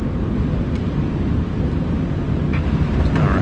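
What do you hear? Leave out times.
Metal motor parts and hand tools being handled on a workbench.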